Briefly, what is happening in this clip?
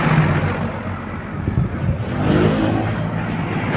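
Tour coach right alongside, its engine running under a wash of road and air noise.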